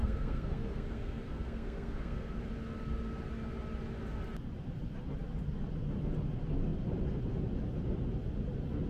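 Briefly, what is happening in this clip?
Inside a Seibu New Red Arrow limited express train running along the line.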